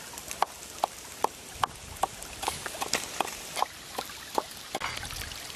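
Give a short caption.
Stream water trickling steadily over rocks, with irregular light clicks and knocks from shredded green mango being worked in a wooden bowl.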